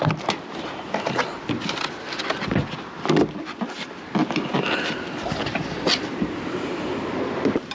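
Plastic battery-compartment cover on a Land Rover Discovery 3 being unclipped and lifted off: an irregular string of sharp plastic clicks and knocks, the loudest a little before the middle.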